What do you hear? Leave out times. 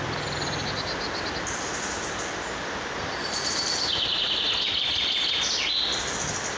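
Woodland songbirds singing high-pitched trills over a steady background hiss.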